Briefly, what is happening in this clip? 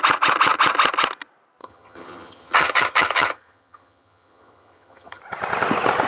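Airsoft rifle firing full-auto bursts.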